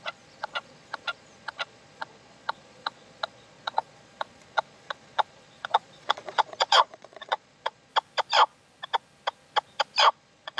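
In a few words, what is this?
partridge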